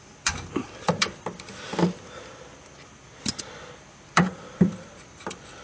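Socket on a long extension clicking and clunking against a bolt in a Polaris RZR's underbody skid plate as it is turned by hand: about ten sharp, irregular metal clicks and knocks.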